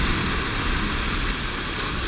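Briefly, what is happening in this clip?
Surf washing and breaking over shoreline rocks in repeated swells, with a low rumble of wind on the microphone.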